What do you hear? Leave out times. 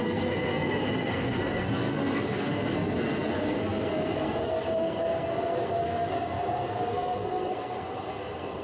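Southeastern Class 375 Electrostar electric multiple unit pulling away from the platform.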